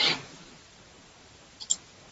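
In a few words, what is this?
clicks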